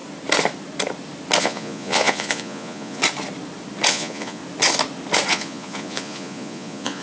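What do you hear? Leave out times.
Small scissors snipping bits of paper or cardstock.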